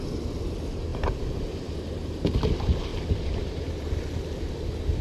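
Steady low rumble of wind and water on the microphone in an open boat, with a few sharp knocks about one and two and a half seconds in.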